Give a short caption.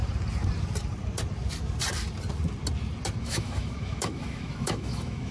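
Cleaver chopping and shaving the husk of a young coconut against a wooden block.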